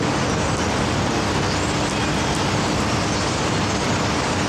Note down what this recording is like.
A lot of Starlings in autumn, Zoom H6 canon microphone